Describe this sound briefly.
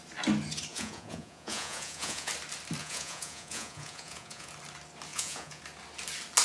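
Handling noises from a graphics card, PCIe riser card and cables being fitted into an open metal mining-rig frame: irregular clicks, knocks and rustling.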